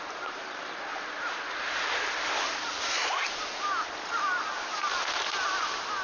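Outdoor ambience: a hiss that swells and fades in the middle, then a run of short chirps, with a couple of sharp clicks.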